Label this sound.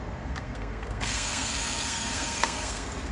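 electric screwdriver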